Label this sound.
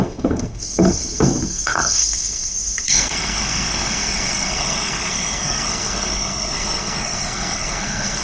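butane torch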